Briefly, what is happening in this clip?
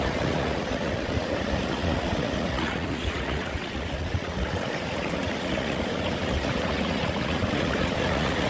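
Ocean surf breaking and washing up the sand, a steady rushing noise with a low rumble.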